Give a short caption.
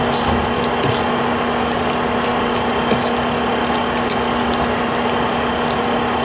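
A pot of thick corn and shrimp soup, thickened with rice flour, bubbling on the stove: soft plopping pops and a few light clicks over a steady low hum.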